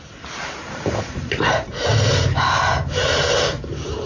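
A person breathing hard through the mouth: a run of about five quick hissing breaths in and out, the sucking of air that cools a mouth burning from spicy chili oil.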